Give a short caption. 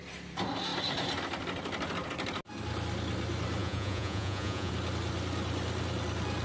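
Diesel tractor engine started on the key: a few clicks.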